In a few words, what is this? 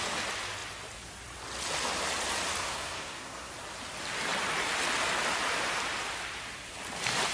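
ocean waves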